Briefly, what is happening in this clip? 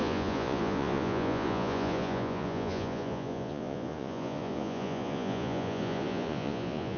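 Ocean surf breaking and washing in over a shallow sand beach.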